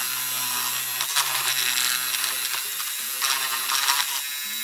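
Small handheld pen-style rotary tool running with a steady motor hum, its fine bit grinding into a plastic model part in two brief bursts, about one and a half seconds in and again near four seconds.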